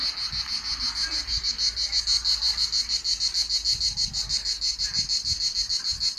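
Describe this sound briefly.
Insects chirring in a steady, high-pitched chorus that pulses rapidly and evenly.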